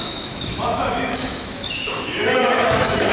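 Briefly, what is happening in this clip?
Basketball dribbling and bouncing on a hardwood gym floor, with players' voices calling out, echoing in a large gym hall.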